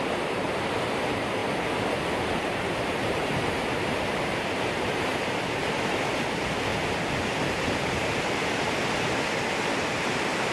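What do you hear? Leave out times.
Whitewater rapids pouring through rock chutes: a loud, steady rushing of water.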